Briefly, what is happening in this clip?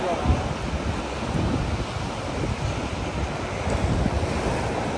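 Small ocean waves breaking and washing up a sandy shore, with wind buffeting the microphone.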